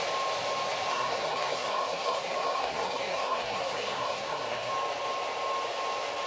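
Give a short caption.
O-gauge three-rail model trains running: a steady rolling hum of wheels on the track and electric drive, with a faint pulsing tone.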